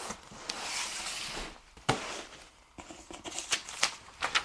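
Cardboard boxes being handled and swapped. Rustling and scraping comes first, then one sharp knock about two seconds in as a box is set down, then light crinkling and clicking of paper and cardboard on the new box's lid.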